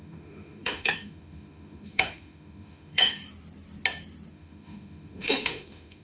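Metal spoon clinking against a ceramic bowl while scooping soft tofu pudding: about seven short, sharp clinks spread over five seconds, some in quick pairs.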